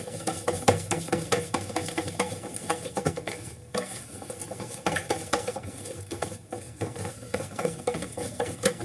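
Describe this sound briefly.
Wire balloon whisk beating thick chocolate cake batter in a plastic bowl: fast, steady strokes of wet slapping and the wires tapping the bowl's sides, with a few brief pauses.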